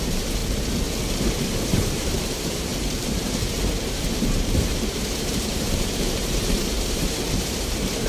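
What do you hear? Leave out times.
Heavy rain hitting the roof and windshield of a Daihatsu Terios, heard from inside the cabin while driving, over a steady low rumble of engine and tyres on the wet road.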